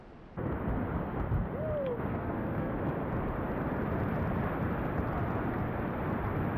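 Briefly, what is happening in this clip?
Loud, steady rush of river whitewater.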